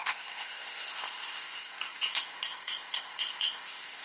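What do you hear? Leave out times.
Kitchen dish sounds.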